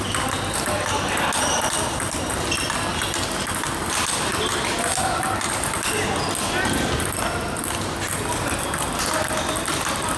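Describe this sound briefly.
Table tennis drill rally.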